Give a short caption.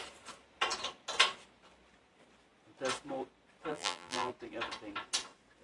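Steel tow bar and the bumper's metal frame knocking and clanking irregularly as they are handled and fitted together.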